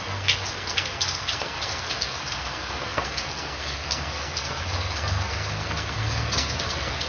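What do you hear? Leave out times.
Heavy rain falling steadily, a dense hiss with many sharp taps of drops striking close by, over a low uneven rumble.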